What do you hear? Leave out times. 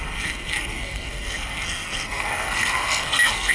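Electric 1/8-scale OFNA DM-1 RC drift car with a 2200 kV brushless motor running laps on asphalt.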